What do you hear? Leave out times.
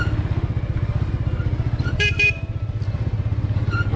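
Bajaj Avenger 180's single-cylinder four-stroke engine running steadily while the motorcycle rides slowly over a rough gravel track.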